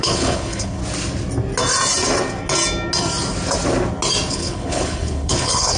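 Perforated steel spatula scraping round a metal kadhai, tossing dry thin poha flakes that rustle as they are dry-roasted. The strokes come about one a second.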